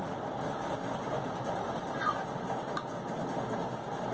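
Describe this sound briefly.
A steady, loud machine noise runs without a break.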